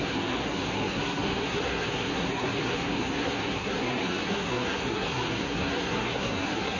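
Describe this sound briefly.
Fast-flowing, muddy river in spate, its water churning and rushing in a steady, unbroken sound.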